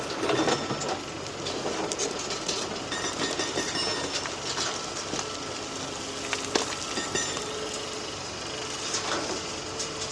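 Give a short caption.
Large hydraulic crawler excavator working in hard black Jurassic rock: its diesel engine and hydraulics run steadily while the bucket scrapes and crunches through rock.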